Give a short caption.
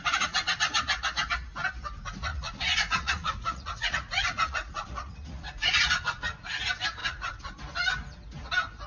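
Mother hen squawking and clucking in alarm in several loud bursts as she defends her chicks against a cobra.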